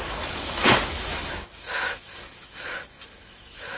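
The tail of gunfire fading at the start, a single sharp shot about a second in, then a wounded man's short gasping breaths, three of them about a second apart.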